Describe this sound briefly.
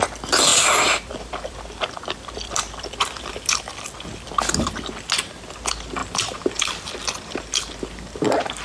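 Close-miked mouth sounds of a person biting and chewing soy-braised pork belly: a stream of small wet clicks and smacks, with a few louder bites spread through.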